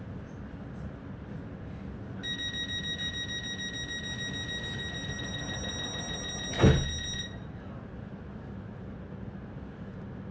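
Train door-closing warning: a rapid, high-pitched beeping starts about two seconds in and runs for about five seconds, with a loud thud near its end as the sliding doors shut. Underneath, the steady low hum of the stationary train.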